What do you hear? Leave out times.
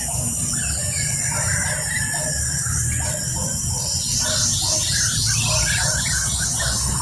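Rural outdoor ambience of insects and birds.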